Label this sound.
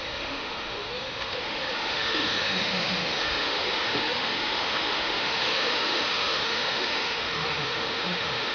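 hair dryer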